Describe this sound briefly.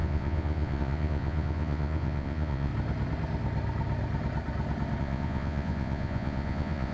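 A 2007 Yamaha V-Star 650 Classic's air-cooled V-twin engine idling steadily.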